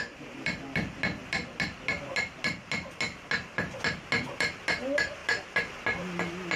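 A metal blade chipping at the edge of a stone slab for a Xê Đăng stone lithophone (đàn đá), in quick, regular strikes about three or four a second. Each strike gives a short, high ring from the stone.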